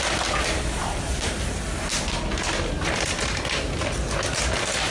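A plastic snack packet crinkling as it is handled: a short stretch of crinkling at the start, then scattered faint crackles and clicks.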